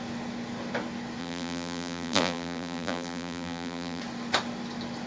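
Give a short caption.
Oil sizzling steadily as rice-flour-coated potato patties shallow-fry in a nonstick frying pan, with a few short knocks from the pan being handled.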